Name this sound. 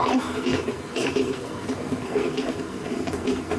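polisher backing plate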